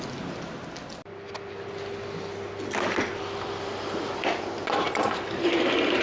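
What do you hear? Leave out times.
Heavy wet snow falling with a steady pattering hiss.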